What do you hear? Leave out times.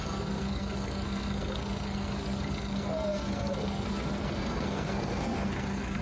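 Truck engine idling steadily.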